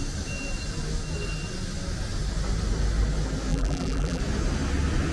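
Road traffic on a city street: a steady rumble of engines and tyres, growing a little louder in the second half as a vehicle comes closer.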